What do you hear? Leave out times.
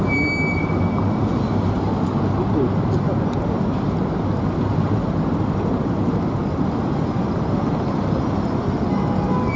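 Steady city traffic noise: vehicle engines running and tyres on a wet road.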